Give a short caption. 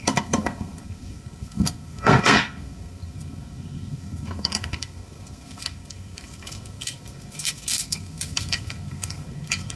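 Spanners clinking and knocking on the bearing cone and lock nut of a bicycle coaster-brake hub, with the spoked wheel handled between, as an over-tightened bearing cap is backed off so the wheel will turn. The sound comes as scattered light clicks.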